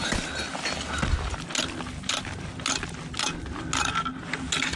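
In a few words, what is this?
ice axe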